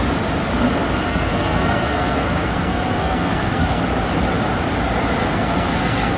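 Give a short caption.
Tsukuba Express electric train running at speed, with the steady rumble of wheels on rail and running gear heard from inside the train behind the cab.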